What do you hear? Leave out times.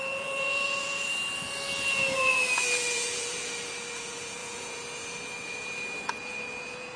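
Electric ducted-fan whine of an RC Mirage 2000 model jet flying at speed.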